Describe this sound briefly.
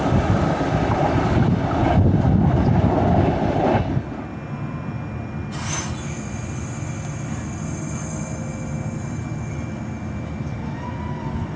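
JR Kyushu 813 series electric train passing close by: a loud, steady rumble of wheels on rail with clickety-clack.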